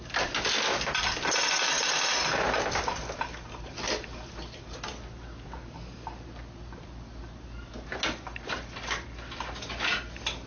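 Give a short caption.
Power tool run while undoing bolts on an engine being removed.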